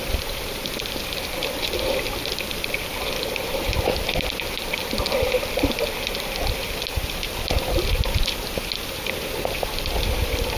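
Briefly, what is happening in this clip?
Underwater sound picked up by a snorkeller's camera over a coral reef: a steady crackle of small sharp clicks.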